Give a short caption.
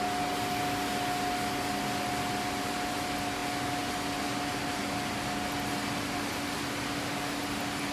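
Steady machinery din of a PET bottle filling and packing line: conveyors, drives and fans making a constant hiss with several steady humming tones.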